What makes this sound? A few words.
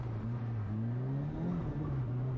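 car engine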